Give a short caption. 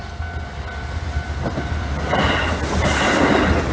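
Japanese railway level-crossing warning bell ringing in a steady repeated pulse.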